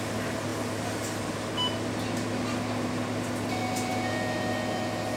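Scania K230UB bus with a DC9 diesel engine cruising at speed, heard from inside the passenger cabin: a steady low engine drone with road noise. A faint high whine comes in about two-thirds of the way through.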